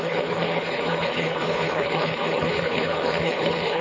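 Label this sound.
quadcopter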